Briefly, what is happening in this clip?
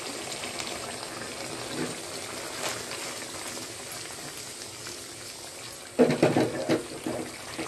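Hilsa and pumpkin curry simmering in a metal kadai, a steady bubbling.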